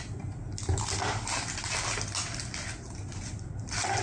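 Plastic toy packaging crinkling and rustling, with small plastic clicks, as a child handles a toy capsule and its wrapped pieces; the rustling starts about a second in.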